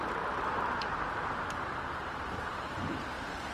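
Steady roadside traffic noise, with two faint clicks about a second and one and a half seconds in.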